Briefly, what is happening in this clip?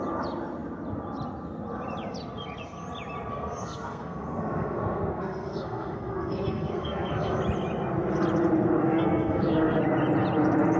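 Airbus A320neo jet with Pratt & Whitney PW1127G geared turbofans passing overhead: a rumble with a steady hum that grows louder over the whole stretch.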